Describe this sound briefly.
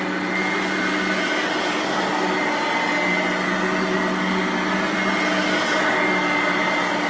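Simplicity Freedom Sand Machine F3700 upright vacuum, with a 5.5 amp motor, running steadily while its stiff-bristled brush roll is pushed back and forth over carpet.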